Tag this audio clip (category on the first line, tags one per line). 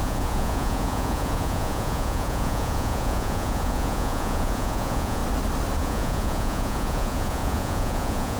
Soundscapes > Nature
Dendrophone
phenological-recording
soundscape
data-to-sound
field-recording
alice-holt-forest
modified-soundscape
weather-data
artistic-intervention
sound-installation
nature
raspberry-pi
natural-soundscape